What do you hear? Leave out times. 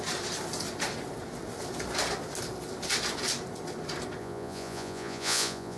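Thin Bible pages being leafed through on a wooden lectern: a string of short papery rustles and flicks.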